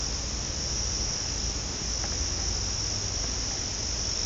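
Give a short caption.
Steady chorus of insects in woodland, a continuous high-pitched shrill with no breaks, over a low steady rumble.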